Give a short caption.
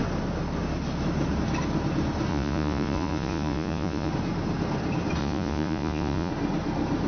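Inside a city bus: its engine runs with the steady noise of the bus driving, and interior parts rattle along with the engine.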